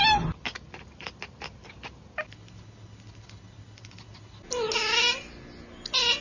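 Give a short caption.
Several domestic cats meowing in a string of short clips.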